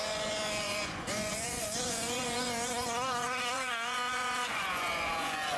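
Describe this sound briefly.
A Taylor RC 46 GT big-bore two-stroke engine in a fifth-scale RC truck, running loud and being revved up and down as the truck is driven.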